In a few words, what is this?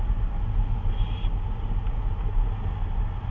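barn owl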